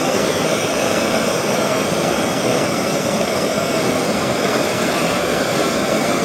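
Gas torch burning steadily with an even rushing noise, heating a hardened steel tool to a blue tempering colour.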